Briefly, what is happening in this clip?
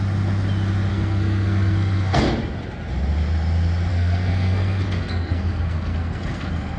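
Heavy diesel engine of earthmoving machinery working under load. The low drone drops and picks up again a few times, with scattered sharp clanks of rock and steel.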